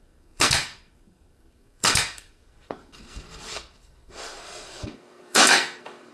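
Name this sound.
nail gun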